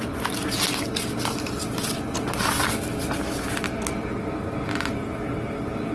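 A paper user-manual booklet being handled and opened: a few short, sharp paper crackles and rustles in the first half, then quieter.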